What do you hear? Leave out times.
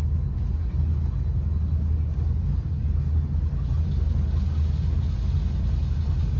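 Steady low rumble inside a Caltrain Gallery bilevel passenger car running at speed, its wheels riding the rails.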